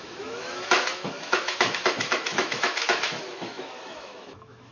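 A quick run of sharp clicks and knocks close to the microphone, about four or five a second for some three seconds, with rubbing just before, as a Nerf blaster is handled right at the phone.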